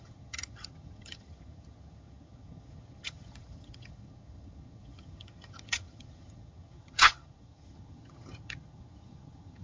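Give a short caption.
Freshly serviced Kowa Super 66 medium-format SLR being worked by hand: a run of small mechanical clicks from its lens rings and controls, and a few much louder sharp clacks.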